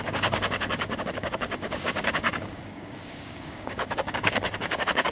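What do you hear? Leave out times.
A coin scratching the coating off a paper lottery scratch-off ticket in rapid back-and-forth rasping strokes. The strokes come in three runs.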